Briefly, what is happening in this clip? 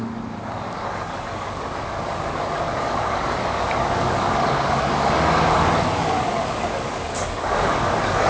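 Scania V8 diesel trucks pulling away one after another, their engines revving loudly as they accelerate past. The roar builds and falls with each truck, with brief dips in between.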